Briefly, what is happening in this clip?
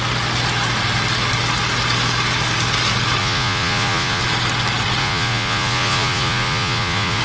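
Pan of shrimp and freshly added cabbage frying on a gas stove with an even hiss, over a steady low hum.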